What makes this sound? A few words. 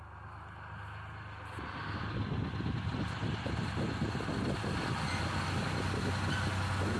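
truck engine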